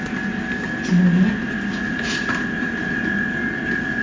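Coffee-shop room tone: an indistinct murmur of voices under a steady high-pitched hum, with a brief low voice about a second in and a faint clink a little past two seconds.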